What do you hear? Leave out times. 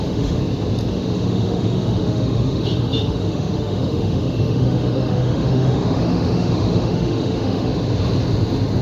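Steady road and engine noise of a car driving slowly, heard from inside the cabin: an even low rumble with no clear changes.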